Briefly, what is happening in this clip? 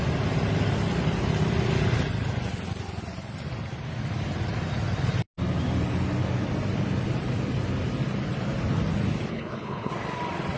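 Road traffic: motor scooter and car engines running and passing, with three brief dropouts.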